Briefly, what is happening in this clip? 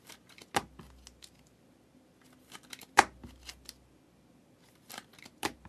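Sports trading cards in plastic sleeves being handled: scattered sharp clicks and taps at irregular intervals, several with a soft thump as they are set down or tapped together.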